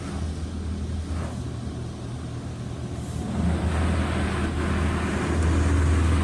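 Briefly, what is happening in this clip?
Touchless car wash's high-pressure spray hitting the car, heard from inside the cabin.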